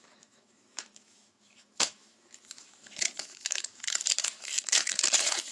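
A foil trading-card pack being torn open, its wrapper crinkling and crackling more and more densely from about halfway in. Two sharp taps come before it, about one and two seconds in.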